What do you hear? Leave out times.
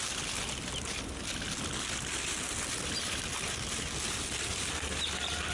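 Aluminium foil bags crinkling as handfuls of food are scooped and pushed into them, with a few sharp clicks along the way.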